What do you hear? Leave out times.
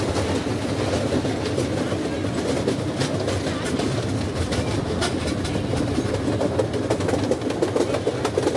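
Small open-air tourist train running along its track, heard from on board: a steady rumble and rattle of wheels on rails.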